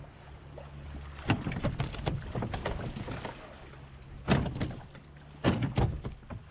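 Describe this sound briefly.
A small boat's engine idles with a steady low hum.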